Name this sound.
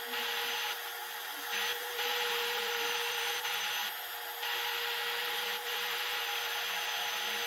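CNC router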